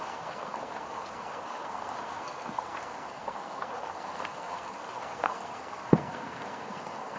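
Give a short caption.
Fireworks shells bursting overhead.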